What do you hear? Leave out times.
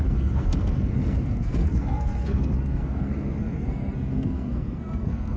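Vehicle driving over a rough dirt track, heard from inside the cabin: a steady low rumble of engine and tyres, with light rattling and clicking from the bodywork.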